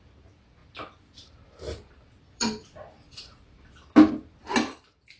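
Eating at a table: a string of short clicks and clinks of metal spoon and chopsticks on bowls and a steel plate, mixed with chewing and slurping. The two loudest sounds come about four and four and a half seconds in.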